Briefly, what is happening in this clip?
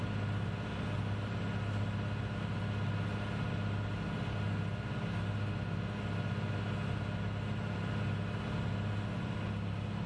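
Ferry engines droning steadily, heard from inside the passenger cabin.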